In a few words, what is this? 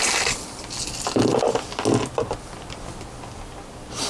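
plastic bag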